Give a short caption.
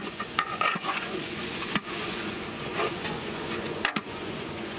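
A long metal ladle stirring chopped coriander and mint leaves into thick mutton masala in a large metal cooking pot. The masala sizzles steadily, and the ladle clicks and scrapes against the pot several times.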